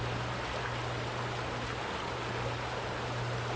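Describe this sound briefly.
Shallow, rocky creek flowing: a steady hiss and babble of running water.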